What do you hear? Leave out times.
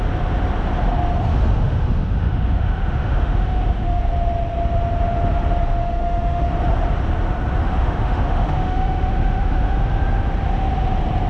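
3,000-watt electric bike's motor whining steadily while riding.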